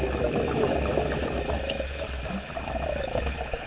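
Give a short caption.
Freestyle swimming heard from underwater: a muffled, steady rush of churning water from the swimmer's strokes, with scattered small knocks and bubbling.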